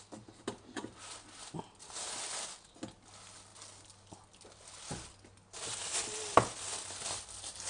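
Plastic air-column packaging crinkling and rustling in irregular bursts as it is pulled off a hot air soldering station, with one sharp knock about two-thirds of the way through.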